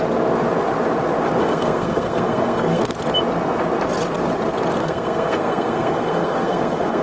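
Steady road and engine noise of a car driving along a city street, heard from inside the car.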